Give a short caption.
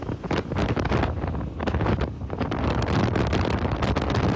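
Wind buffeting the microphone of a phone carried on a moving motorbike, over the bike's engine and road noise. Loud and gusty throughout.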